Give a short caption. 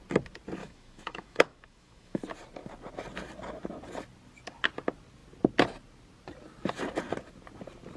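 A metal pick tool prying and scraping at the plastic cover cap on a car headliner grab handle mount, giving irregular sharp clicks and short scrapes.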